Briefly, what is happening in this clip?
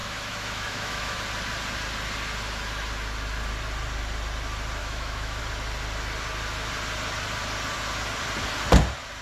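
Steady low hum with a few sharp knocks.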